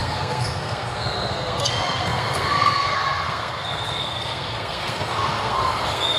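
Busy indoor volleyball hall: balls being hit and bouncing on the hard courts, with a steady background of crowd chatter.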